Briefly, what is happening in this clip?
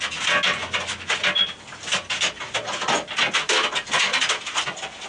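Handling noise as LED grow-light strips and their cords are fitted under the glass shelves of a metal shelf unit.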